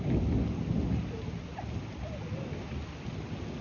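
Heavy rain pouring down steadily. A loud low rumble swells about half a second in and eases off over the next second.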